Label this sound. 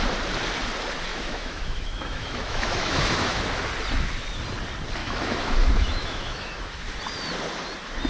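waves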